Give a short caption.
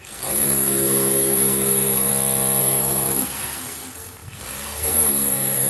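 Electric jackhammer (corded demolition hammer) chiselling at a car's window opening, running in bursts.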